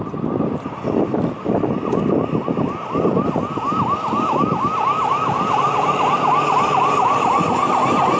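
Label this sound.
siren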